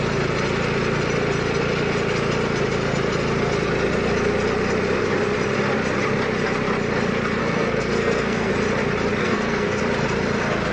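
John Deere 5310 tractor's three-cylinder diesel engine running steadily while the tractor drives along, heard close up from the driver's seat.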